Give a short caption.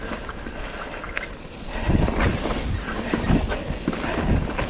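Mountain bike rolling over leaf-covered dirt singletrack: tyre crunch and the bike rattling and knocking over roots and rocks, with wind rumbling on the microphone. It gets much louder.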